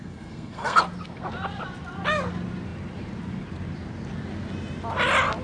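A flock of domestic chickens calling while they feed: a sharp squawk about a second in, a few short clucks falling in pitch, and a louder rough burst near the end, over a low steady hum.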